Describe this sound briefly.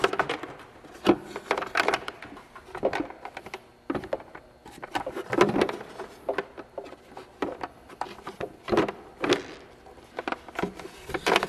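Handling noise: a transducer cable rustling and sliding as it is pulled through a hard plastic sonar pod box, with irregular clicks and knocks of the plastic box being moved about on a workbench.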